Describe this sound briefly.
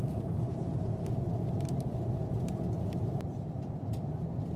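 Steady jet airliner cabin noise in flight.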